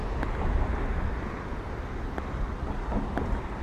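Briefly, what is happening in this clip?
Road traffic: a steady wash of car and engine noise from passing vehicles.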